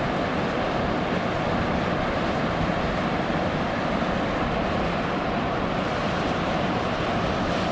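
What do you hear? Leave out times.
Sulfur fumarole vent jetting very hot steam: a loud, steady hiss that runs without a break.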